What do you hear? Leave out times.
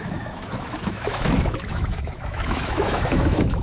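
Boat on the water with a low steady engine hum, a few clicks and wind on the microphone.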